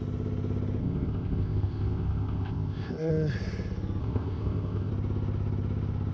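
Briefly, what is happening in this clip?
An engine running steadily at idle, its even firing pulse unchanged throughout.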